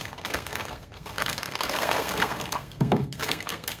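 Thin plastic packaging bag crinkling and rustling as the pump and hose are pulled out of it, with a soft knock about three seconds in.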